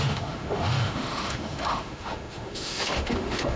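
Rustling and scraping as a CRT television's main circuit board is handled and turned over, in several irregular spells that are loudest about two and a half seconds in and near the end.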